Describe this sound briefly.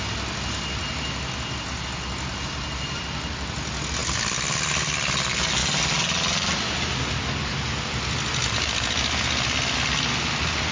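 Street traffic with a heavy vehicle's engine running steadily.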